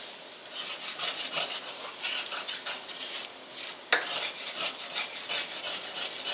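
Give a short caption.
Wooden spatula stirring and scraping in a stainless steel skillet over a steady frying sizzle, as flour is worked into the sautéed mushrooms, garlic and shallots to cook it in the fat.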